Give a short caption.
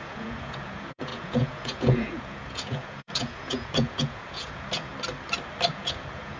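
Kitchen utensils clicking and tapping irregularly in quick clusters, with a faint voice murmuring underneath.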